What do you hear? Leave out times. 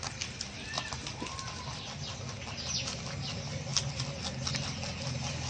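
Rabbits chewing fresh leafy green stems: faint, quick crunching clicks.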